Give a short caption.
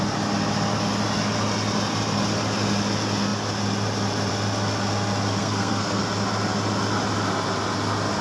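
Heavy diesel engines running steadily.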